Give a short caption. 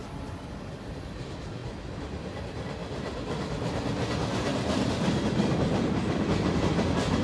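Freight cars of a long manifest train rolling past close by, a steady rumble and rattle of wheels on rail.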